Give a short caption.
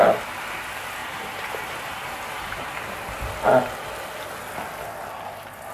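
Hand-held shower spray running steadily onto a shower tray while a piglet is washed, with three brief short sounds over it.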